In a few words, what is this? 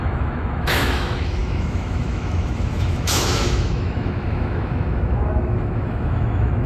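compressed air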